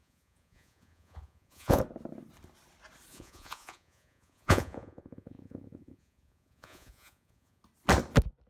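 Heavy thuds of blows struck against a desk: one about one and a half seconds in, another about four and a half seconds in, and two in quick succession near the end, the first two followed by a brief clatter.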